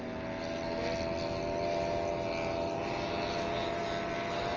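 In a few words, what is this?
model aircraft engine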